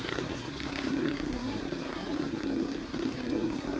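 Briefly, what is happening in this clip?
Dirt bike engine heard on board, running hard under throttle along a rough trail.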